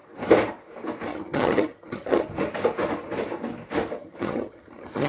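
Hoover front-loading washing machine drum tumbling wet laundry at the start of a prewash, the clothes swishing and flopping over in irregular surges about one to two times a second.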